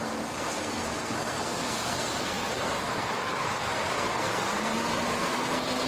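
Steady rush of city street traffic, swelling briefly about four and a half to five and a half seconds in as a vehicle goes by.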